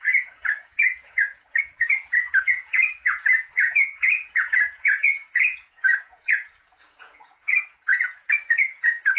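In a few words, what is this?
bulbul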